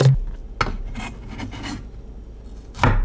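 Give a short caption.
Chef's knife slicing green onion and garlic on an end-grain wooden cutting board.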